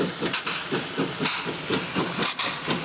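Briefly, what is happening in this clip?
PKP class Pt47 2-8-2 steam locomotive working a passenger train past at speed, with a steady rhythm of exhaust chuffs over constant steam hiss.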